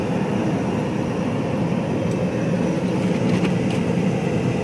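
Steady running noise of a car heard from inside its cabin as it drives slowly along a snow-covered street.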